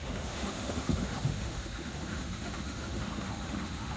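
Water gushing steadily into an RV dump point as a caravan's cassette toilet is emptied and rinsed, the rush starting suddenly and holding even throughout.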